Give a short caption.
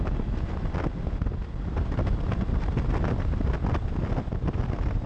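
Steady, loud wind rush buffeting the microphone of a motorcycle riding at freeway speed, with road and engine noise mixed in underneath.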